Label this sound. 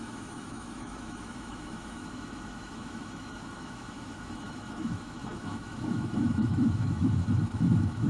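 vibrating device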